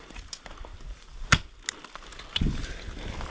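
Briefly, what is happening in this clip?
Ice axes and crampons striking into frozen waterfall ice.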